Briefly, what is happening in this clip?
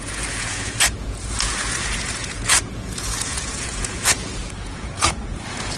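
Crunchy foam-bead slime (floam) being pressed and squeezed by hand.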